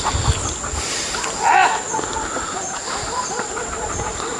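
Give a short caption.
Leashed hunting dogs panting fast and steadily.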